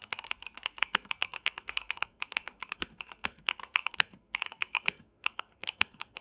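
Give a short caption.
Fast, continuous typing on a KBDfans Tofu mechanical keyboard with SA-profile keycaps: a dense run of keystroke clacks, broken by a few brief pauses.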